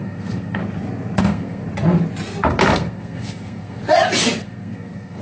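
A person sneezing several times in quick succession, the loudest sneezes about three and four seconds in, over a steady low hum.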